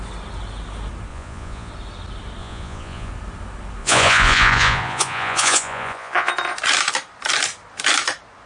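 A single shot from a Pedersoli 1886 lever-action rifle in .45-70 Government about four seconds in, echoing off the range walls. It is followed by a string of short metallic clicks and clacks as the lever action is worked open.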